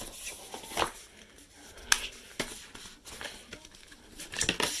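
Cardboard phone box and its paper inserts being handled: scattered light clicks and rustles, with one sharp tap about two seconds in.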